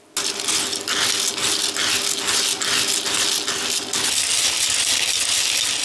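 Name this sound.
stirring groats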